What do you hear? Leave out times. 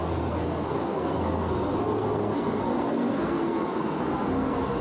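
Hino Ranger FG 235TH tractor unit's diesel engine running as it pulls away and drives past, amid other heavy road traffic.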